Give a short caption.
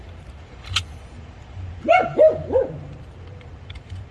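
A dog barking in short groups.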